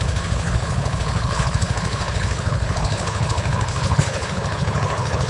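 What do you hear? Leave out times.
Engine-driven portable concrete mixer running steadily, with a rapid pulsing beat.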